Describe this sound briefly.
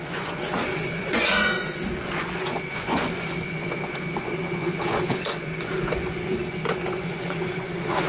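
Irregular knocks and clatters of hands, boots and a tool bag against a steel wall ladder's rungs while climbing it.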